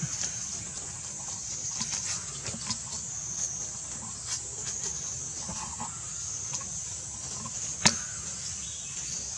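Outdoor forest ambience: a steady high hiss with scattered small clicks and a few faint squeaks, and one sharp click about seven and a half seconds in.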